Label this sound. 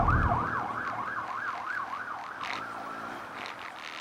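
siren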